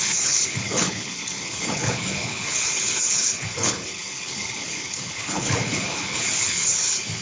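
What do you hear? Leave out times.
YH-880 semi-automatic plug crimping machine cycling.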